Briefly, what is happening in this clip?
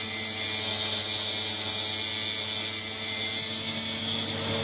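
Metal lathe running with a belt-driven tool-post grinder: a small electric motor spins an abrasive cut-off disc that grinds into the spinning bolt blank, making a steady whine over a grinding hiss.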